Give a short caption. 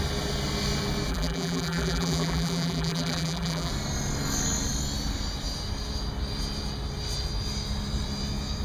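Align T-Rex 450 Pro electric RC helicopter in flight.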